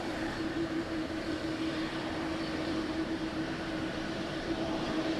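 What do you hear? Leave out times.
Jet engine noise of a Boeing 777-200ER coming in to land and rolling out on the runway: a steady rushing sound with a low hum, growing slowly louder.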